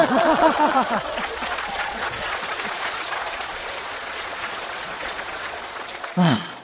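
Studio audience laughing for about a second and a half, then applauding; the applause slowly fades.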